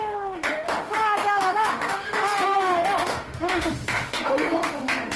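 Scattered hand clapping from a small audience, with several voices talking and calling out over it.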